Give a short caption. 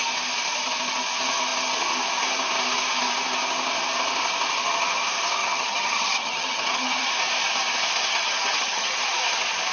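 Log band saw running steadily, its blade cutting lengthwise through a large log to saw off a slab.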